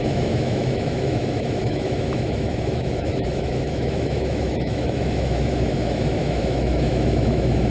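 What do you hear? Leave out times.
Steady rush of air over a glider in flight, heard from inside the cockpit.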